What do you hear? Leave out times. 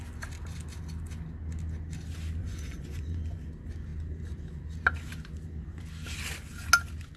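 Metal parts of a Porsche 996 Turbo rear-spoiler actuator (aluminium housing, screw drive and motor) clicking and clinking as they are handled and fitted together by hand.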